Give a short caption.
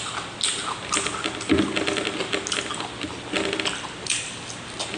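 A person chewing a mouthful of food close to the microphone.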